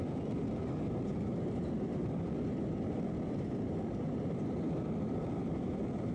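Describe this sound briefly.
Steady rumble of an Airbus airliner taxiing, its jet engines and airflow heard from inside the passenger cabin.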